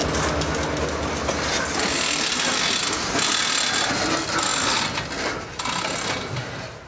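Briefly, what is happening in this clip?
Diesel locomotive engine running as it moves a string of tank cars.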